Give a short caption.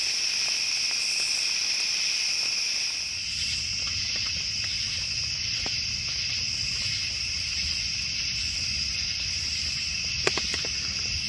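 Crickets and other night insects trilling in a steady chorus, heard as two continuous high-pitched bands.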